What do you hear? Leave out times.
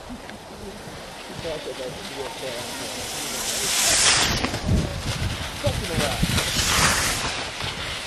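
Ski edges scraping and carving on packed snow.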